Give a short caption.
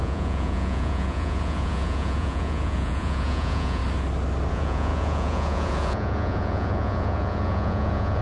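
Air-cooled mud motor on a jon boat running steadily at speed, its engine drone mixed with a hiss of wind and water.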